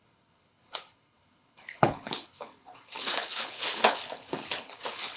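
Crinkling and rustling of loose clear plastic wrapping as an album box is handled and pulled free of it. It comes in irregular crackles, beginning after a single click about half a second in and busiest in the second half.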